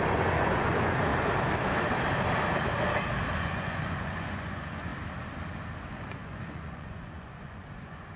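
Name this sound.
freight train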